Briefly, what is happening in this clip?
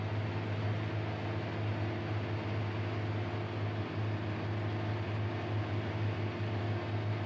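Engines of heavy concrete-paving machinery running steadily with a constant low hum.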